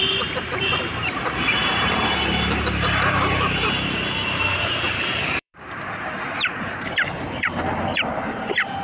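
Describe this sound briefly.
Roadside traffic noise with vehicle horns tooting.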